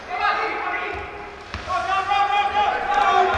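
Shouted calls echoing around a large sports hall during a wheelchair basketball game, two held cries about a second each, with a few faint low thuds of the ball on the court.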